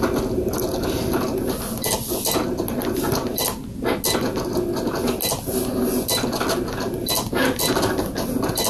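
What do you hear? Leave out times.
Fingertips typing on an iPad's glass screen and on-screen keyboard: a run of short, irregular clicks and taps.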